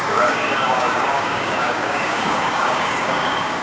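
Steady outdoor city background: road traffic noise, with faint distant voices in the first half.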